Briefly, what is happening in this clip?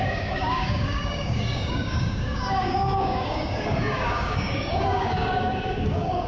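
Basketball dribbled on a hardwood gym floor, a run of repeated bounces, with indistinct players' and spectators' voices echoing in the large hall.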